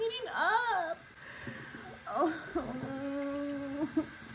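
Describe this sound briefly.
A woman's wordless vocal sounds: short rising-and-falling whimpers.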